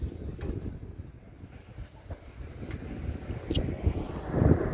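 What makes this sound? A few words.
wind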